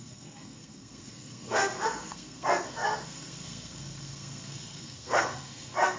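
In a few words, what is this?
dog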